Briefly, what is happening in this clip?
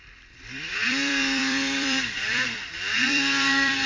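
A new Arctic Cat Mountain Cat 8000 snowmobile's two-stroke twin engine, revving up and dropping back over and over as the throttle is worked in deep snow.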